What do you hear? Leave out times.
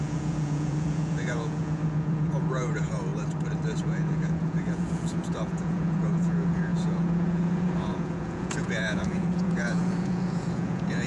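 Pickup truck engine and road noise heard inside the cab while driving: a steady low drone that creeps slowly up in pitch.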